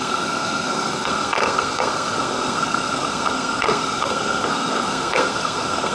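Craft heat gun blowing with a steady hiss while drying water off a piece of clay, with four short taps as the piece is touched on the ceramic tile.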